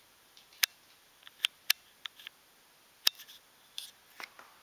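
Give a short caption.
A cat rolling and kicking on a hardwood floor in a catnip fit, its claws and paws knocking and scratching the boards: about a dozen sharp, irregular clicks and taps.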